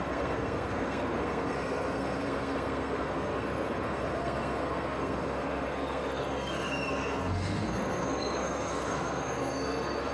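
Diesel railcar running on the rails, heard from inside: a steady rumble, with thin high-pitched wheel or brake squeals from about five and a half to eight and a half seconds in and a single heavy thump about seven and a half seconds in.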